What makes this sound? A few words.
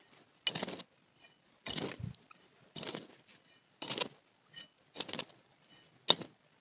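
spade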